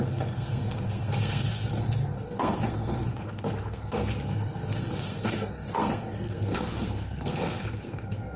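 A spoon stirring and breaking up boiled potatoes in a thick pea gravy in a nonstick pan, with soft wet squelching and a few sharp taps of the spoon against the pan, over a low steady hum.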